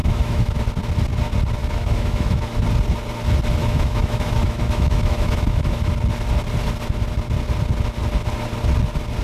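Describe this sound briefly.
Outboard motor running with the boat under way, with wind buffeting the microphone and the wake rushing.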